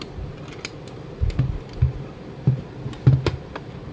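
Hard plastic clock cases clicking and knocking irregularly as they are handled and set down on a wooden tabletop.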